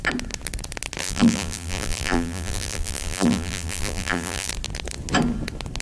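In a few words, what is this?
clock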